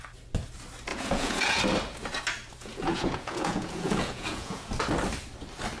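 Hard plastic playset pieces knocking, clattering and scraping against a cardboard box as they are handled and pulled out, with rustling; the loudest clatter comes a little under two seconds in.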